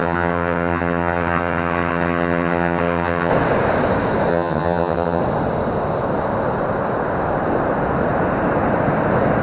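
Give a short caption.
Ocean surf breaking on a sandy beach.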